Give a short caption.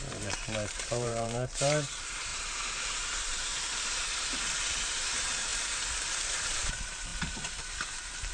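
Strip steak searing in olive oil in a hot frying pan: a steady sizzle.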